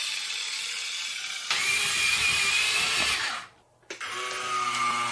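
Electric motor of a Huina RC toy dump truck whining, with marbles clattering as they spill from the tipping bed. There is a brief gap about three and a half seconds in, then a lower-pitched motor whine.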